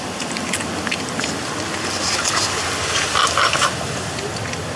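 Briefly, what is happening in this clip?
A cat chewing and crunching food: faint, irregular crunches.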